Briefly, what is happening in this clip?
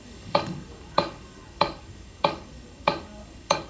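Metronome app on an iPad clicking steadily at 95 beats per minute.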